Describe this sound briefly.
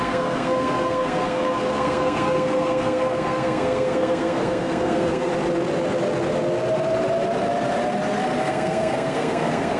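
Electric commuter train pulling out of the station: the motor inverter whine holds a steady pitch.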